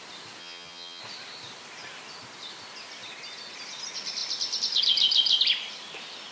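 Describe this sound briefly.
Small birds singing against a faint outdoor hiss.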